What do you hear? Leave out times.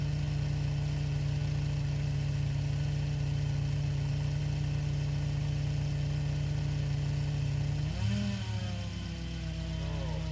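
Fiat Punto's turbocharged four-cylinder engine idling steadily while both of its alternators charge.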